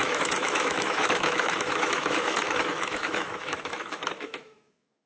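Hand-cranked circular knitting machine being turned through a round: a fast, steady rattle of plastic needles clicking through the cam track as they knit two-colour Fair Isle stitches. The rattle cuts off abruptly near the end.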